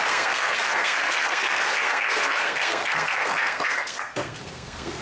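Audience applauding at the end of a lecture, the clapping dying away about four seconds in.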